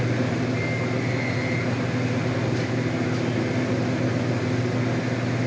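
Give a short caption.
A steady low machine hum, with a few faint clicks.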